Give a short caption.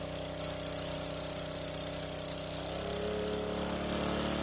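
Small engine of a water pump running steadily, sucking water out of a lake.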